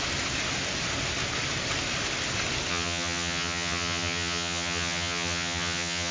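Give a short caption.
Small waterfall splashing down a rock face into a shallow pool.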